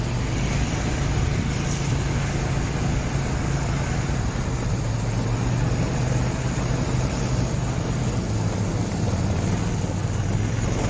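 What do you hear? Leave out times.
Engine of a motorized towing dog (tracked snow tug) running steadily as it pulls through deep snow.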